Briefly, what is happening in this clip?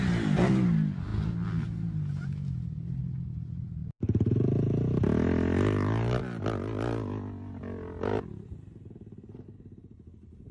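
A run of short clips of dirt bike engines revving and running, rising and falling in pitch, mixed with people's voices and shouts.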